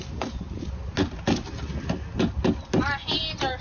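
Claw hammer tapping caked, dried mud off a Jeep's plastic mud flap: a quick, irregular run of sharp knocks, knocking the mud loose.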